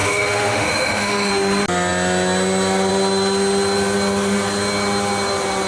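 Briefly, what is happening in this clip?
Vax Dynamo Power Pet bagless upright vacuum cleaner running on carpet, picking up dog hair, its motor tone wavering slightly in pitch.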